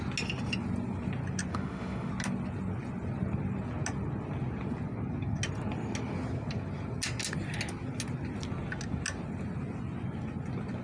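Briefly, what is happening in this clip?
Scattered metal clicks and taps from a 4 mm Allen key turning the pressure-adjusting screw on a truck air dryer's governor, turned clockwise to raise the cut-out pressure from 8 to 9 bar. A steady low hum runs underneath.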